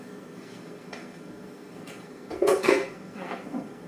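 Food and utensils being handled on a wooden cutting board at a kitchen counter: a few faint clicks, then a short cluster of louder knocks and clatter about two and a half seconds in, with a couple of lighter taps after. A steady low hum runs underneath.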